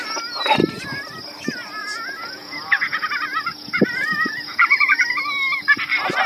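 Warbling animal calls repeating in short wavering phrases over a steady high-pitched buzz, with two sharp knocks, one about a second in and one about four seconds in.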